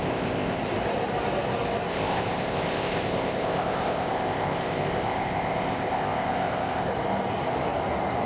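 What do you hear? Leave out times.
Shinkansen bullet train running slowly alongside the platform: a steady hum of the moving train with the rumble of wheels on the rails, close by and unbroken.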